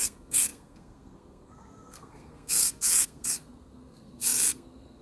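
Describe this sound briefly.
Aerosol spray paint can spraying in short bursts of hiss, about a dozen in all.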